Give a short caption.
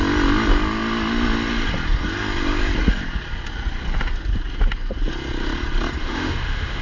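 Enduro dirt bike engine revving up and down as it is ridden hard over a rough, rocky trail.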